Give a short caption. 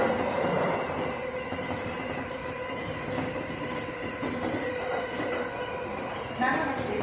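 E231-series electric commuter train running, heard from the driver's cab: steady rail running noise with a sustained whine throughout. The audio carries an added echo effect.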